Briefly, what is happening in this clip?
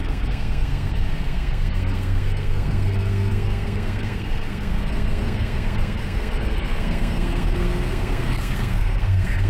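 Engine and road noise heard from inside a vehicle driving on a wet highway: a steady low drone under the hiss of tyres on the wet road.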